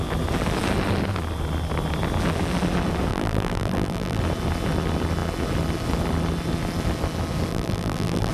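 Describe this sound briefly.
Multirotor drone's motors and propellers whining steadily, heard through its own onboard camera with wind noise on the microphone.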